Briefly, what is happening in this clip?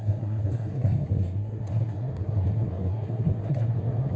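Moving tram heard from inside.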